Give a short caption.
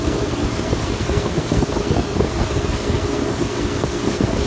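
Boat engine running steadily under way, its hum mixed with wind buffeting the microphone and water rushing past the hull.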